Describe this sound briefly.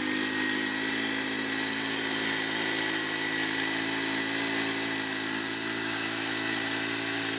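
Honda GX31 single-cylinder four-stroke petrol engine driving an RC tank chassis, running steadily at high revs.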